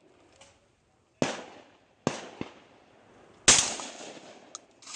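Shotgun firing at clay targets: three sharp reports with echoing tails about 1.3, 2.1 and 3.5 seconds in, the last the loudest, with a few fainter sharp clicks between them.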